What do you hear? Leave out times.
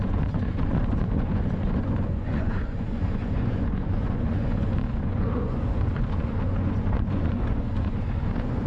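Mountain bike ridden hard over rough trail, with the tyres crunching and the bike rattling and knocking as it goes, and wind rushing over the on-board microphone.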